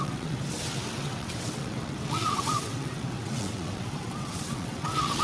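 A bird calling in the background, short arched notes in quick groups of two or three, repeated about every two and a half seconds, over a soft outdoor hiss that swells and fades about once a second.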